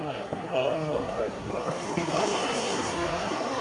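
Indistinct voices over a steady background noise, with a hiss that comes up about halfway through.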